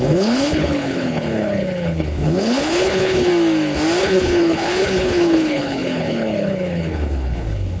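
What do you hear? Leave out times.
BMW E36 M3's 3.2-litre straight-six free-revved, heard at the tailpipe.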